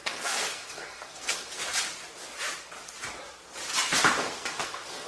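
Martial-arts uniforms rustling and snapping, hands slapping and bare feet moving on a training mat. A string of sharp hits runs through it as a punch is parried and knee strikes follow in a clinch. The heaviest thump comes about four seconds in.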